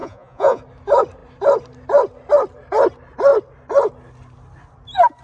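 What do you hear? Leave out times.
Young coonhounds, a redbone and a black and tan, barking treed at a raccoon.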